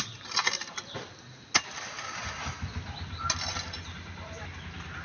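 Hand hoe chopping and scraping into dry, stony soil: a few sharp chops, the loudest about a quarter second and one and a half seconds in, then a scraping rasp. A low, even rumble runs underneath from about halfway in.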